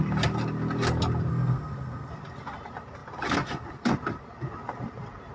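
Low hum of a Mazda CX-7's running engine heard from inside the cabin, fading away over the first two seconds. After that come a few scattered light clicks.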